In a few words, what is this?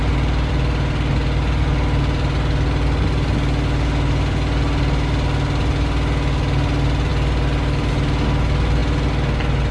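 zipper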